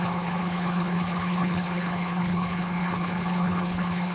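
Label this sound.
blender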